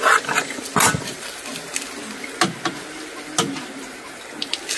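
A series of short, sharp knocks and clicks at irregular intervals, the loudest about a second in.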